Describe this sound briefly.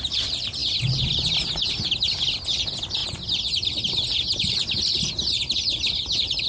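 A brood of chicks peeping continuously, many high chirps overlapping into one steady chatter as they scramble for black soldier fly larvae.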